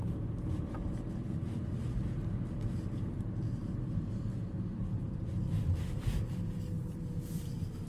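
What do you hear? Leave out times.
Cabin sound of a Volkswagen car on the move.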